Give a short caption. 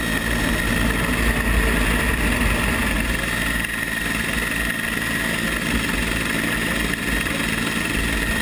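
Rescue helicopter's engines and rotor running steadily close by.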